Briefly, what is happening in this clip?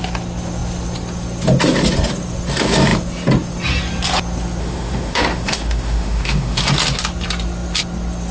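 Plastic refrigerator parts being handled: scattered clicks, taps and knocks as the freezer-compartment cover and drip tray inside a small fridge are moved and fitted, over a steady low hum.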